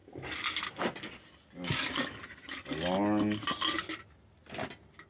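Small hard plastic objects clattering and clinking as they are handled: a bag of lighters, then a plastic alarm clock. A few separate bursts of knocks, with a short hum from a man's voice a little past the middle.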